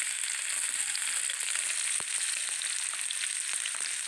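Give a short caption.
Chopped onions sizzling in hot cooking oil in a non-stick pan.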